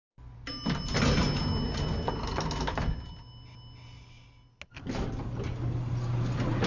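Lift doors sliding in a small space over a steady low hum. A bell-like chime starts about half a second in and fades away. About four and a half seconds in there is a click, then the doors run and strike near the end.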